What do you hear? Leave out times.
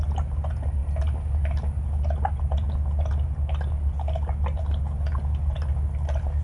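A German Shepherd lapping milk from a stainless steel bowl: quick, irregular wet laps and tongue clicks against the bowl, over a steady low rumble.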